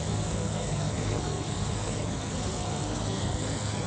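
Steady heavy rain mixed with the constant low hum and high steady whine of a parked jet airliner's machinery running on the apron.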